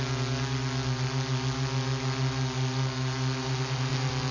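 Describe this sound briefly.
Steady hum of a hexacopter's electric motors and propellers in flight, made of many stacked tones.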